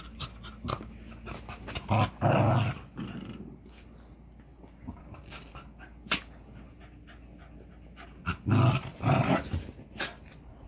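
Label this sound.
dog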